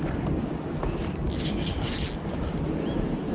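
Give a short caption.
Light spinning reel working under the load of a hooked mulloway on 8 lb line: rapid, continuous mechanical clicking and whirring from the reel as line is wound in and pulled against the drag.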